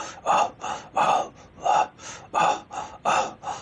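Rhythmic breath chant: sharp, voiceless breaths taken and pushed out in time, about two and a half a second, as in a Sufi zikr.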